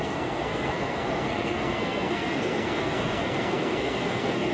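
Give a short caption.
Keisei stainless-steel commuter train pulling out of the station and running past close by, with a dense rumble of wheels on rail that builds as it gathers speed and a faint rising motor whine.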